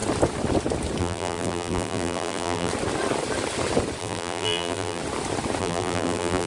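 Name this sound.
rain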